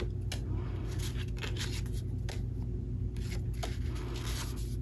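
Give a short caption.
A stack of thin cardstock journaling cards being flipped through by hand: repeated soft, irregular papery slides and flicks as each card is moved to the back.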